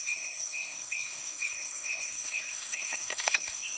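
Tropical forest insects calling: a steady high-pitched drone with a soft chirp repeating about two to three times a second. A few faint clicks come near the end.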